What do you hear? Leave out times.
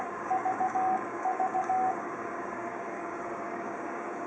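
Ten-Tec Eagle transceiver's CW sidetone.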